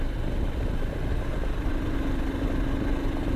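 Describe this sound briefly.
Motorcycle riding along at road speed: steady wind rush on the handlebar-mounted microphone over the engine's running.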